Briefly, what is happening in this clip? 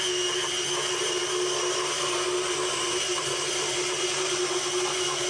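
Scroll saw running steadily while its blade cuts through plywood, a constant motor hum with a higher whine above it.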